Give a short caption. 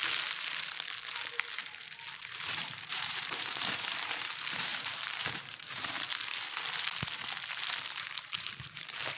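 Thin plastic bags being crumpled and rustled continuously: a dense, uneven crinkling made of many fine crackles, high and hissy, swelling and easing a little from moment to moment.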